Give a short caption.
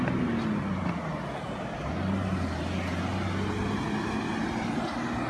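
A road vehicle driving past.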